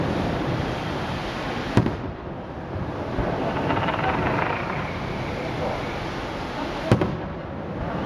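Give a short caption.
Aerial firework shells bursting.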